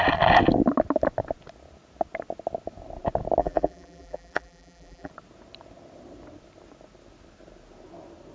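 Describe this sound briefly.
Underwater sound heard through an action camera's sealed waterproof case.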